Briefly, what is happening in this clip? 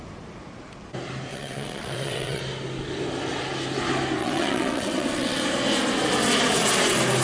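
Beechcraft Super King Air 350 twin turboprop passing low overhead on its landing approach. A propeller drone with a faint high turbine whine swells, drops in pitch as the aircraft passes, and fades.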